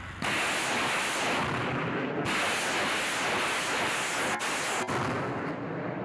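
Tornado-G multiple rocket launcher firing a salvo of 122 mm rockets: a continuous loud rushing roar as rockets leave the tubes one after another, with a brief dip about two and a half seconds in and two sharp cracks a little after four and a half seconds.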